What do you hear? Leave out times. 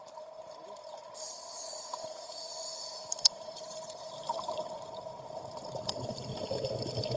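Underwater sound among scuba divers.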